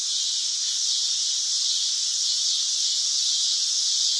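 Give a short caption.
Steady, faint chorus of insects trilling in a continuous high-pitched hiss.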